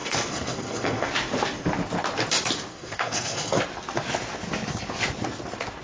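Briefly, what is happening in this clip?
Handling noise.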